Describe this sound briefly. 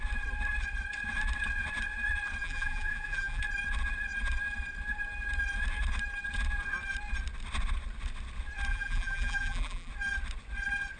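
Riding over a loose gravel mountain track: steady low rumble and wind buffeting on the microphone.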